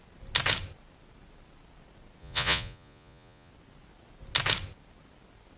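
Camera shutter firing in three short bursts of rapid clicks, about two seconds apart, with near quiet between.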